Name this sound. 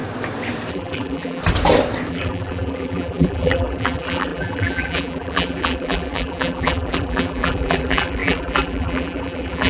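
knife chopping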